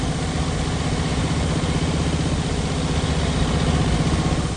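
Motorcycle engine running steadily at speed, with a rapid, even beat. It grows a little louder, then fades away just before the end.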